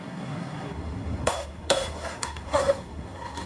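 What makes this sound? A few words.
spoon and bowl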